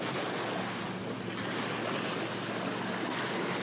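Small waves lapping on a rocky lakeshore, a steady washing hiss, with the faint steady hum of distant motorboats underneath.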